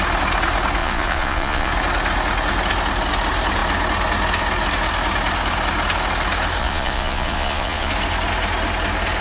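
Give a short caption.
Diesel engine of a rebuilt KAMAZ 65115 truck idling steadily with a deep, even rumble, just after a cold start.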